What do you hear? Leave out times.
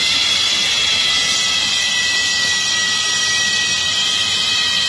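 MiG-23BN's Tumansky R-29B-300 turbojet on a ground engine test run.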